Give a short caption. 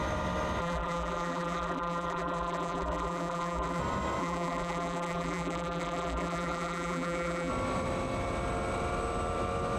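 Helicopter turbine engine and rotor running, heard inside the cabin with the aircraft still parked on the ground.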